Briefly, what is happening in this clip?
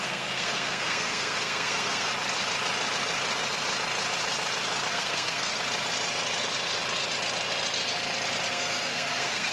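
New Holland Boomer 40 compact tractor's diesel engine idling steadily.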